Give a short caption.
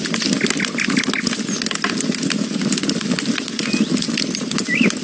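Wood campfire crackling and popping steadily as the logs burn, with small birds chirping now and then in the background.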